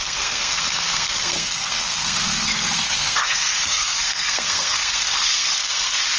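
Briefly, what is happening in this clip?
Small pieces of pork frying in hot oil with sautéed garlic, ginger and onion: a steady sizzle, with occasional sharp clicks as the pan is stirred.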